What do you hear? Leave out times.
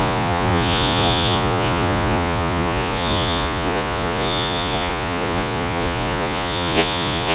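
Steady hiss of splashing water from a garden fountain.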